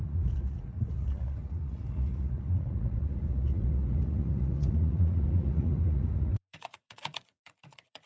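Steady low rumble of road and engine noise inside a moving Hyundai taxi, which cuts off abruptly about six seconds in. A quick run of typewriter-style key clicks follows, as the title text is typed out.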